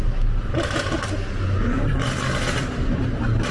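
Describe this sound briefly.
BMW F90 M5 Competition with a Remus cat-back exhaust, heard from a following car.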